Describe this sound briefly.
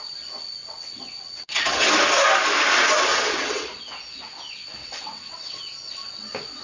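Outdoor farmyard ambience: a steady high-pitched insect drone with many short, falling bird chirps repeating throughout.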